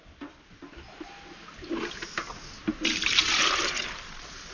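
Water trickling and splashing, louder from about three seconds in.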